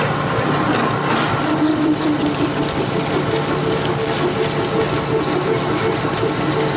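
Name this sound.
milling machine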